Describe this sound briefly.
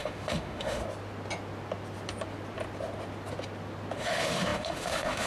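Fiskars sliding paper trimmer cutting a sheet of paper: a few light clicks and knocks as the sheet is lined up and the guide arm is set down.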